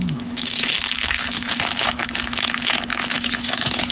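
A baseball card wax pack being torn open: the waxed paper wrapper crinkling and tearing in a dense crackle, starting about half a second in.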